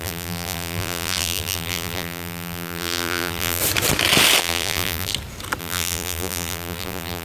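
A brief rustling, crinkling sound about four and a half seconds in, amid faint scattered crackles and clicks.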